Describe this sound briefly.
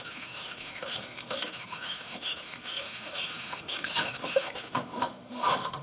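A metal ladle stirring a thin sauce in a stainless steel pot, the liquid swishing while the ladle scrapes and ticks against the bottom and sides of the pot.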